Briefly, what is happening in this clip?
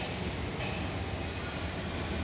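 Steady factory machinery noise.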